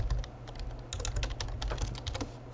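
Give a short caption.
Typing on a computer keyboard.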